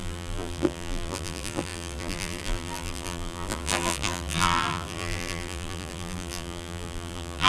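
Light clicks and clinks of a western saddle's buckles and hardware being handled on a pony, with a short rushing burst about four seconds in and a louder one just before the end.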